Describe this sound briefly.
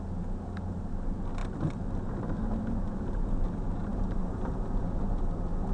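Car engine running and the vehicle rolling slowly along a gravel drive, heard from inside the cabin as a steady low rumble, with scattered light clicks and rattles.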